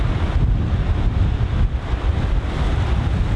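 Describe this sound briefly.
Surf breaking on a rocky shore with wind buffeting the microphone, a loud rushing sound with deep rumble.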